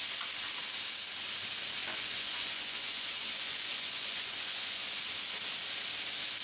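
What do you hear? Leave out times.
Cubed pork belly frying in a nonstick frying pan: a steady sizzle, with occasional light clicks as wooden chopsticks turn the pieces against the pan.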